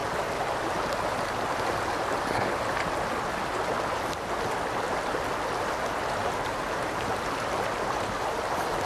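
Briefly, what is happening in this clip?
Shallow, fast-flowing stream running over rocks and ice, a steady rushing and babbling.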